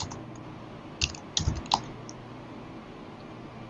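A few faint computer keyboard keystrokes in the first two seconds as a short command is typed and entered, then near silence.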